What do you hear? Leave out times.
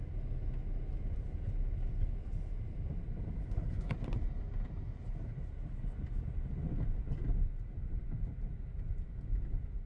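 Car driving, heard from inside the cabin: a steady low engine and road rumble.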